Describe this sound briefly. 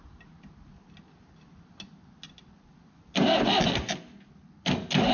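Perkins diesel engine of an old Massey Ferguson backhoe being cranked slowly by a shorted, overheating starter.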